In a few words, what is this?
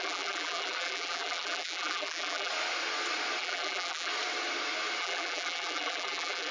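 tape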